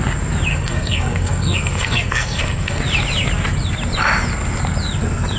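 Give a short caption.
Chickens, faint: a steady scatter of short, high, falling peeps.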